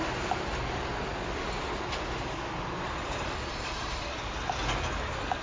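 Steady low rumble of background road traffic, with a few brief faint tones.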